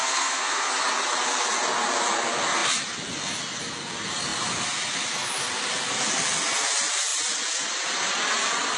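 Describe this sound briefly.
A model jet's turbine engine flying past with a loud whine and rush, the pitch sweeping as it passes.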